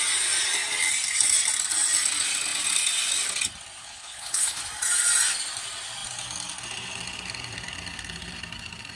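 Electric angle grinder grinding down the weld seam over a repaired crack in a steel truck chassis rail. The grinding is steady for about four seconds, cuts out, comes back in two short bursts, and stops about five seconds in, leaving a low hum.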